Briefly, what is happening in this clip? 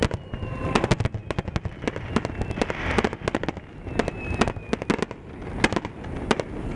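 Fireworks display: shells bursting in a rapid, continuous barrage of loud bangs, with short falling whistles now and then.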